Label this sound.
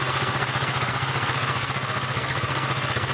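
motorcycle engine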